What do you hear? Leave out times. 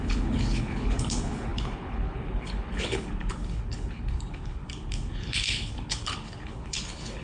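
Cooked crab shell cracking and crackling as it is broken apart and picked by hand.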